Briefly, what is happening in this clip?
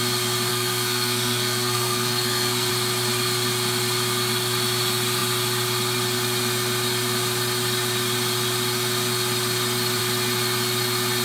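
Vacuum motor of a Seed EZ vacuum seeder running steadily: an even whooshing hum with a constant tone in it, with no change in speed.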